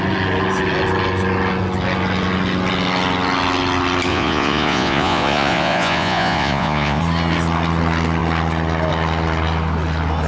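A steady, loud engine drone with a low hum beneath it, its pitch shifting slightly a couple of times. Faint voices are heard over it.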